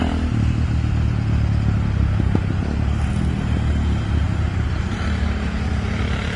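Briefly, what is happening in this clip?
Road traffic: cars and motorcycles passing, over a steady low rumble of engines and tyres.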